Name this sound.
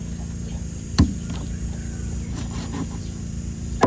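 chopping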